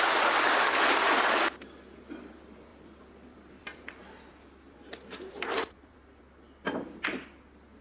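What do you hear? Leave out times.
Snooker balls clicking.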